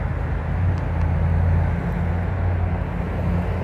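Steady low hum of a distant diesel freight locomotive's engine, slightly stronger in the first couple of seconds.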